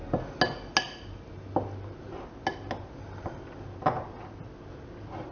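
A spoon knocking and scraping against a glass mixing bowl while stirring a sticky, crumbly date-and-nut base. About nine irregular clinks; the loudest, about half a second in, rings briefly.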